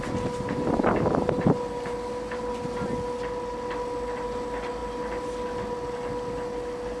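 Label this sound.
ship engine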